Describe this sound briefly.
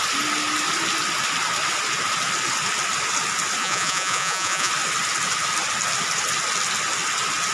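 Steady rain falling on trees and a maize field, an even hiss.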